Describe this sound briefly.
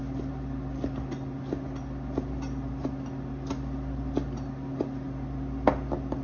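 Kitchen knife slicing a cooked rib steak on a plastic cutting board.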